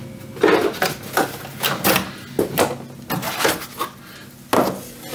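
Handling noise at a wooden workbench: a box-folding fixture being knocked and set down on the bench top and corrugated cardboard blanks being moved about, making a string of irregular knocks, taps and scrapes. The loudest knocks come about half a second in and about four and a half seconds in.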